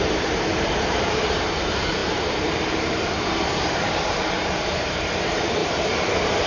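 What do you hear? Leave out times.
Boeing 787-10 Dreamliner's twin turbofan engines at takeoff thrust during the takeoff roll, liftoff and initial climb.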